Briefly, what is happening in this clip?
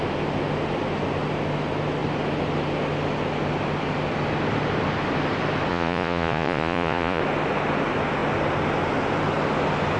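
Steady rushing noise over a low, steady hum from a container ship's machinery, heard on deck.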